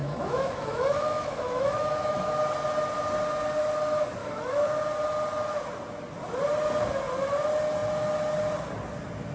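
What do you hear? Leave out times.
Scharmann Heavycut 3.3 floor-type CNC boring machine's drives whining through a series of powered moves over a steady machine hum.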